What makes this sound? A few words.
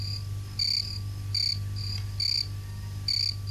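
frog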